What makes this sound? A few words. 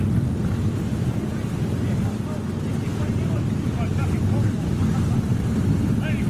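motorcycle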